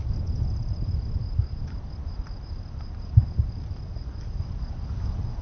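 Steady high-pitched trill of crickets over a low rumble, with two soft thumps about three and a half and five and a half seconds in.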